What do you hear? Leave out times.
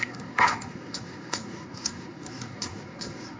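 Wooden rolling pin rolling out rounds of bread dough on a board: scattered light knocks and clicks from the pin, a few of them sharper, over a faint steady hum.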